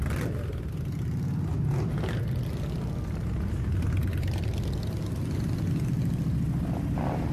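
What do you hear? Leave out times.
A stream of Harley-Davidson V-twin motorcycles rides past close by, engines running and revving up and down over mixed traffic.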